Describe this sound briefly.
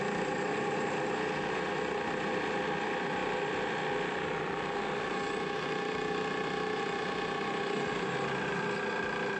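Two electric demolition breakers hammering into concrete slabs at the same time: a Hilti TE 2000-22 cordless breaker and its corded counterpart.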